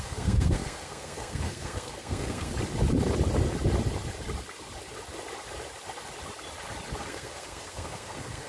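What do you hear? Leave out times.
Shallow stream rippling over pebbles, faint and steady.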